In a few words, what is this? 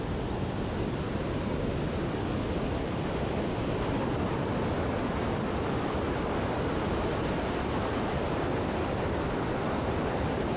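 river rapids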